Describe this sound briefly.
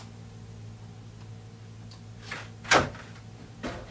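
Handling noise at a plastic tool case.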